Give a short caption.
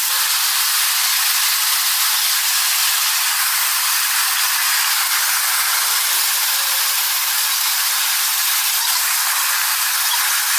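Steady hiss with the low end cut away, and a few faint light clicks scattered through it.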